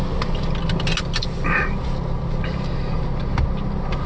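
Steady low hum inside a car cabin, with a few small clicks and a brief handling sound as a plastic soda bottle is tipped up and drunk from.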